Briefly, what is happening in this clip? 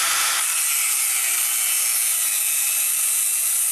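Iskra BK 850-125 angle grinder (850 W, 125 mm disc) cutting steel pipe: a loud, high grinding hiss over the motor's whine, which sags in pitch while the disc bites into the metal.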